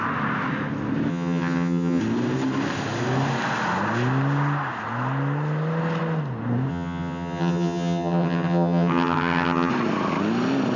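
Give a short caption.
Rally cars' engines driven hard, revving up and down in quick sweeps as the throttle is worked and gears change.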